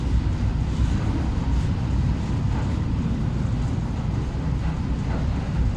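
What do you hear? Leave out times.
Bucur V2A-T tram running along the track, heard from inside the passenger cabin: a steady low rumble of wheels on rails.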